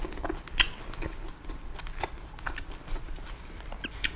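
Close-miked chewing of a mouthful of soft cooked fish roe, with many small wet mouth clicks and smacks. Near the end she takes another bite from chopsticks, with a sharper click.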